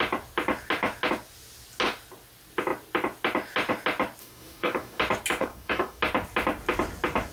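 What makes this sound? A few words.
scrubbing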